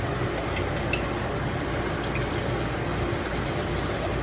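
Eggs frying in hot beef tallow in a skillet: a steady sizzle with a few faint crackles.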